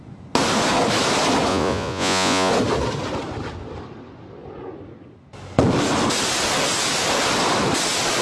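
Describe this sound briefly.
BM-21 Grad 122 mm rockets launching.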